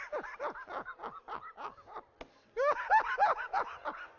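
A man laughing heartily: a quick run of short 'ha' sounds, each falling in pitch, a brief break, then a louder burst of laughter about three seconds in.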